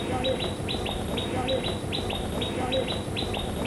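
Small birds chirping without a break: quick, short chirps that fall in pitch, several a second.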